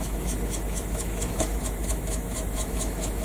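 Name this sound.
paintbrush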